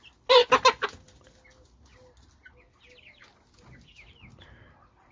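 Chickens clucking: a quick run of three or four loud clucks about half a second in, then faint, soft clucks and short high chirps from the flock.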